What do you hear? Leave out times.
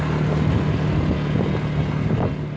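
Quad bike (ATV) engines running along a dirt trail, the engine note stepping up and down with the throttle. Knocks and rattles from the rough ground run throughout.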